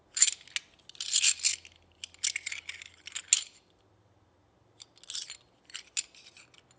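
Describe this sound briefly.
Cast fine silver (.999) two-troy-ounce coins clinking against each other as they are shuffled in the hands.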